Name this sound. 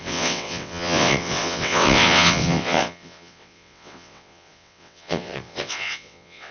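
plastic bag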